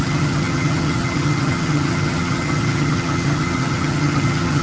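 K40 CO2 laser cutter switched on and standing by: a faint steady machine hum with a thin high whine, unchanging.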